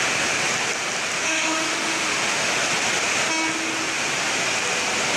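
Horn of an approaching JR 205 series electric commuter train sounding two short toots, about two seconds apart, over the steady hiss of heavy rain.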